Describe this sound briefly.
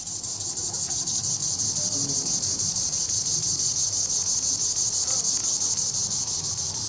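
Green annual cicadas (Tibicen linnei) singing in the treetops.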